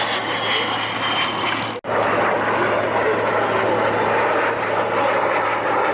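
Jet aircraft flying past: the steady roar of the Aero L-39 jet trainer with a high whine falling in pitch, cut off abruptly about two seconds in, then the continuing roar of a formation of four swept-wing jets.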